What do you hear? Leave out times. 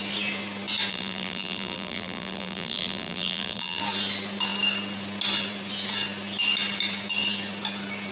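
Metal spoon and fork clinking and scraping against a bowl while eating, in irregular strikes, the loudest ones ringing briefly, over a steady low hum.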